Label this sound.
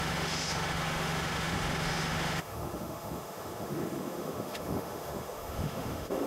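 car engine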